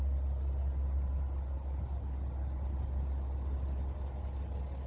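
Diesel railcar engine idling: a steady low hum.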